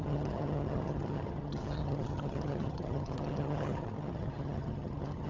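Wind rushing over a skier's camera microphone during a fast run down a slope of fresh snow: a loud, steady rumbling noise, with the skis swishing through powder underneath.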